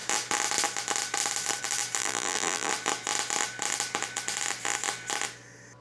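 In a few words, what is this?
MIG welder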